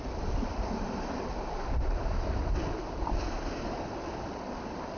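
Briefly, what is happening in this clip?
Wind buffeting the microphone over the steady wash of small waves breaking along a pier wall.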